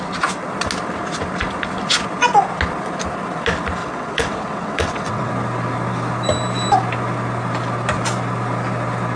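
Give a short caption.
A kitchen knife cuts through a sheet of cookie dough, its blade tapping on the cutting board in scattered sharp clicks.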